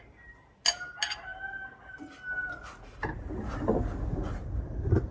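A rooster crows once, a long held call starting about half a second in, just after a sharp clink. In the second half a metal ladle stirs and knocks in a stainless steel pot of shrimp and water.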